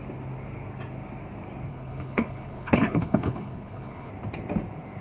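A metal ruler and pen being handled and set down on a table over a paper pattern: a few light knocks and clatters, loudest in a quick cluster about three seconds in, over a steady low hum.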